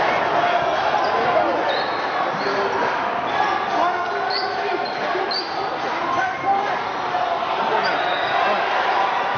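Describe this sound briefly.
A basketball bouncing on a hardwood gym floor during a youth game, amid continuous chatter and calls from players and spectators in a large gym hall.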